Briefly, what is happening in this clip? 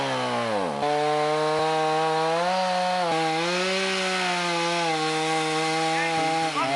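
Two-stroke chainsaw running at high throttle while cutting into the base of a standing tree trunk.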